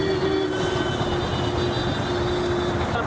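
Loud roadside street noise with traffic and crowd voices, and a steady held tone that stops about three seconds in.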